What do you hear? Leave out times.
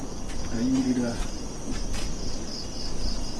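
Night insects, crickets, trilling steadily at a high pitch over the footsteps and rustle of someone walking.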